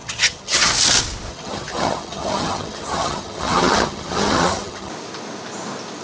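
Rubbing and scraping handling noise from vinyl sheet flooring being worked into place over sticky adhesive: a few sharp clicks at first, then a series of rustling swells.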